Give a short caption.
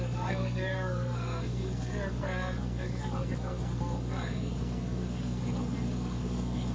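Cabin drone of a twin turboprop airliner in flight: the engine and propeller give a loud, steady hum made of several low tones.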